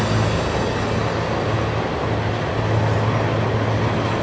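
Steady running noise of a moving vehicle heard from on board, an even rumble with a low hum held throughout.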